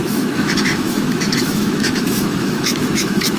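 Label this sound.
marker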